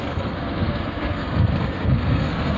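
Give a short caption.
Al-Ghazi tractor's diesel engine running steadily while its front-mounted reaper cuts wheat.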